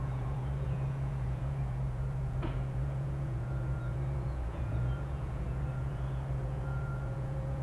Glorieta, NM, so called USA - GLORIETA morning